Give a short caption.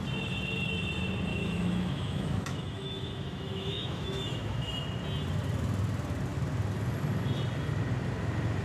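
Steady rumble of road traffic, with a few sharp clicks scattered through it.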